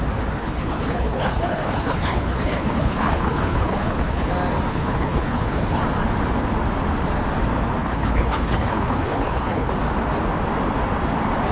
As droplets of rain began falling from the sky, I was across the street watching as people (tourists or locals) were enjoying a cold beverage outdoors at a local pub. This time was different, the servers were extra careful nearing customers, the distance between people seemed irregular, and there were moments of nervousness when people stepped too close to one another. Yet, in spirit, it seemed like everyone was trying to return to a normal routine. It was also my first time hearing the Albert Memorial Clock bells ring, right at the moment when the rain intensified.
County Antrim, Northern Ireland, United Kingdom, 4 July 2020